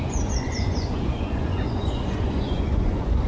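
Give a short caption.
Songbirds calling faintly over a steady low outdoor rumble. There are scattered high chirps.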